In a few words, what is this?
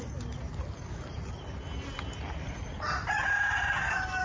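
rooster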